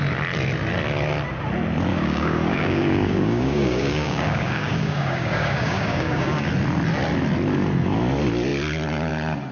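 Several 450-class motocross bikes racing, their engines revving up and down in overlapping waves as riders work the throttle through the track. The sound dips briefly near the end.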